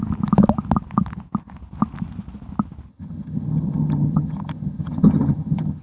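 Underwater sound from a submerged camera: irregular sharp clicks and knocks over a low gurgling rumble, with a short hiss about four and a half seconds in.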